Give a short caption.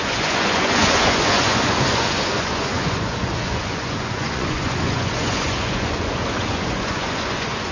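Waves washing against rocks, with wind buffeting the microphone as a low rumble.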